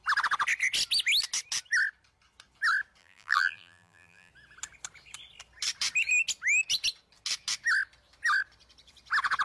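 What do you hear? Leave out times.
Male white-rumped shama (murai batu) singing.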